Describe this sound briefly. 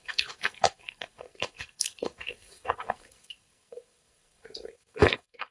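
Close-miked chewing of a last mouthful, with wet mouth clicks.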